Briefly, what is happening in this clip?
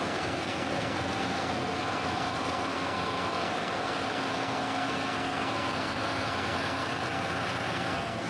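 Combine harvester harvesting barley: the diesel engine and threshing machinery running steadily. Its drone has a few held tones, which shift a few times.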